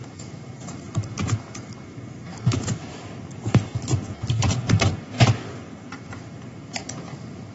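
Computer keyboard typing: a few scattered keystrokes at first, then a quick run of keys about two and a half to five and a half seconds in, with a last couple of taps near the end.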